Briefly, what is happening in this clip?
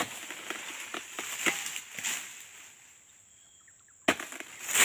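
Pole-mounted harvesting sickle hacking and sawing through oil palm frond stalks and fruit-bunch stems high in the palm, in repeated bursts of scraping, cracking and rustling with short quiet gaps between. A steady high insect whine runs underneath.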